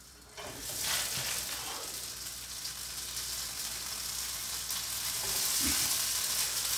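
Noodles hitting hot oil in a nonstick frying pan and sizzling: the sizzle starts about half a second in as they go in and carries on steadily, growing a little, with a soft knock about five and a half seconds in.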